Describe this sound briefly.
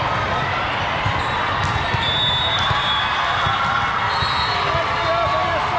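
Busy volleyball hall: a steady hubbub of many players' and spectators' voices, with frequent sharp hits of volleyballs being struck and bouncing on the court floor, echoing in the large hall.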